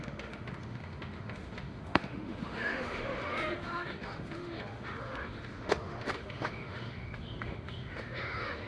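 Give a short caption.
Baseball game ambience: players and spectators chattering and calling out, with no clear words. It is broken by a few sharp single pops as pitches reach home plate.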